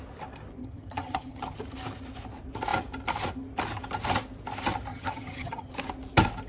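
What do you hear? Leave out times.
Hard plastic stacking rings clicking and clacking as they are handled and slid onto the toy's plastic cone, with runs of quick small clicks and a few sharper knocks, over a faint steady hum.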